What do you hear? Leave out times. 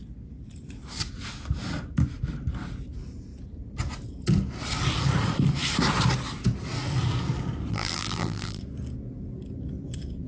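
Small toy cars being handled in the fingers.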